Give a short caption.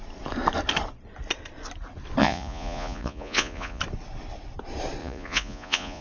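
Panting breaths in irregular puffs, with a few sharp clicks over a steady low rumble.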